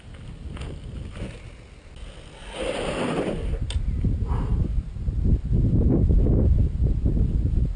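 Wind rumbling on the camera microphone, much louder in the second half. About two and a half seconds in there is a brief rustle, likely the mountain bike's tyres rolling over grass.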